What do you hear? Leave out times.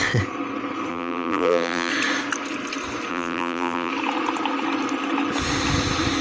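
Keurig single-serve coffee maker dispensing hot water into a glass mug.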